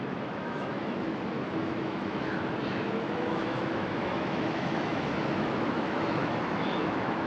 Donegall Square N, Belfast, UK - Belfast City Hall-Exit Strategies Summer 2021
Recording of the green space in front of the city hall with people walking, sitting, and/or talking. In the background there are some vehicles passing and a few moments are birds flying.